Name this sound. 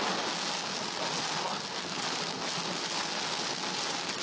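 rain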